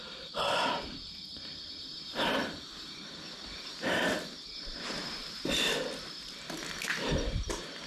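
A person breathing close to the microphone: five short, audible breaths at a steady pace of about one every second and a half to two seconds, with quiet in between.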